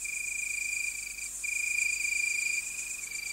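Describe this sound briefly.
A cricket trilling.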